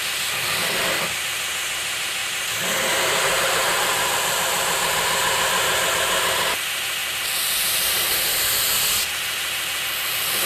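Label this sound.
belt grinder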